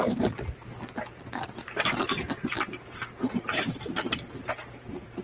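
Cardstock rustling and light plastic clicks and taps as paper is handled and slid into a handheld craft punch: scattered soft ticks, no punch stroke.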